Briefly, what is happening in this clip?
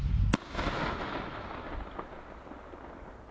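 Stick thunder rocket launching with a loud rushing hiss of its motor.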